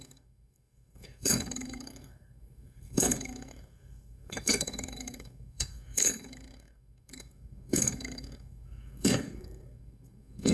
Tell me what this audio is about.
Sound effects > Objects / House appliances
A knife twang.